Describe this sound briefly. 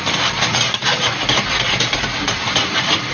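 Chicken pieces deep-frying in a large steel karahi of hot oil: a dense sizzle full of quick crackles, over the steady low roar of the gas burners beneath the pans.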